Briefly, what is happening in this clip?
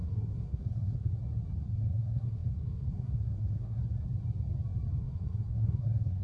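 A steady low rumble of outdoor background noise, even and unbroken throughout.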